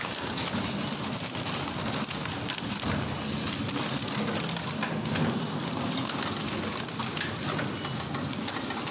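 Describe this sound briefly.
Automatic rusk packing machine running steadily: a continuous mechanical whirr and rattle with many small rapid clicks.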